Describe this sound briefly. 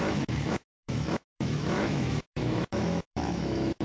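The 426cc single-cylinder race engine of a Minimono racing motorcycle running while it is warmed up from cold. The recording keeps cutting out in brief gaps.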